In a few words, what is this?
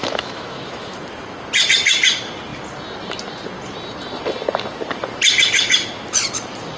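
bird call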